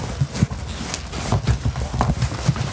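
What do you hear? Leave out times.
Hands rummaging inside a cardboard box: irregular knocks, thumps and scrapes of cardboard and packing material.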